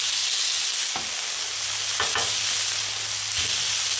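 Ground-beef patties sizzling steadily on a hot flat-top griddle while being pressed flat with a metal burger press. A few short clicks come through: one about a second in and two close together a little after two seconds.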